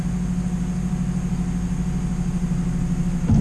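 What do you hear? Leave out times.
Electric trolling motor on the bow of a bass boat running.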